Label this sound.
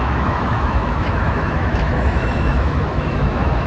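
traffic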